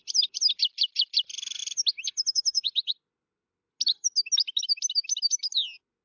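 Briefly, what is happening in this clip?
European goldfinch singing: long phrases of rapid, high twittering and trills.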